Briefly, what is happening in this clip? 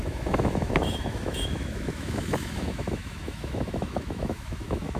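Riding on a motorcycle or scooter: a steady low engine and road rumble with wind buffeting the microphone and frequent thumps and rattles.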